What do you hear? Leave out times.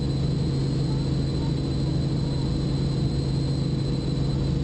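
Helicopter in steady cruising flight, heard inside the cabin: a loud, unchanging drone of rotor and engine with a steady high-pitched whine above it.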